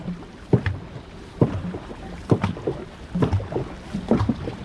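Dragon boat crew paddling in time: a sharp stroke a little more than once a second over the steady rush of water and wind.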